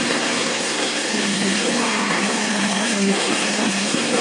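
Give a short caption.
Roof-sheet crimp curving machine running steadily, its motor humming while the crimping rollers work a colour-coated metal sheet into a curve, over a dense hiss.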